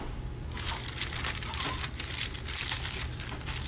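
Thin Bible pages being leafed through by hand: a run of soft, irregular paper rustles and crinkles, over a low steady hum.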